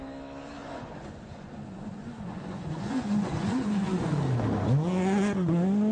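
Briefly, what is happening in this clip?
Skoda Fabia S2000 rally car's engine revving hard as the car approaches and passes, its pitch rising and dropping through gear changes.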